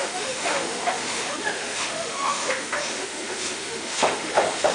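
Food sizzling on a hot flat-top griddle while a metal spatula scrapes back and forth across the plate, with a few sharper scrapes near the end.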